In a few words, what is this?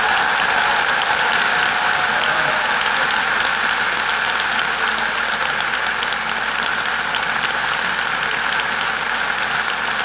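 crowd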